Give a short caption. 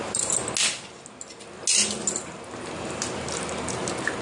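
Semolina batter being mixed by hand in a stainless steel bowl.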